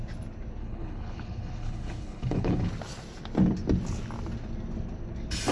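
Tobu 10030 series electric train heard from inside the car as it comes to a stand at a station: a low steady rumble with two heavier clunks about two and three seconds in, then a sudden hiss near the end as the doors open.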